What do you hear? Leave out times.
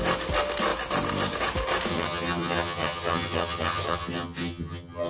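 A carrot being grated by hand on a stainless-steel box grater.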